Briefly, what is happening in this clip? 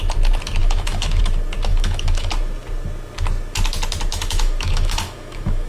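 Typing on a computer keyboard: a run of quick, irregular key clicks.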